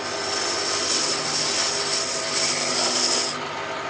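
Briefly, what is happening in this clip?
A band saw runs as it cuts a curve through a softwood block.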